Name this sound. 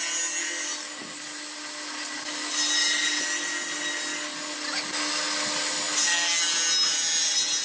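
table saw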